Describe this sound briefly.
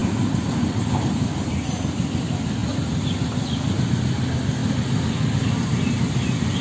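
Steady low outdoor rumble with faint bird chirps above it.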